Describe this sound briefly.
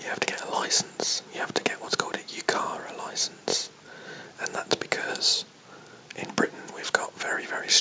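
A man whispering, speech only.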